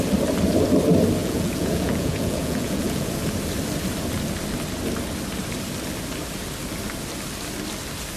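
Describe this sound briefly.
Steady rain hiss.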